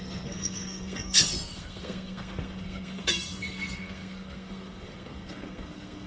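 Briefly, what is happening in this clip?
Freight train tank cars rolling slowly past as the train brakes toward a stop.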